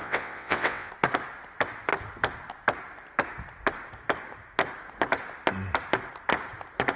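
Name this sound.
table tennis ball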